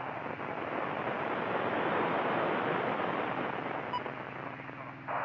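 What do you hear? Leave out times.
Radio receiver hiss from the AO-92 (Fox-1D) amateur satellite's 145 MHz FM downlink, heard through a Kenwood TS-790E with no station talking: a steady rushing noise.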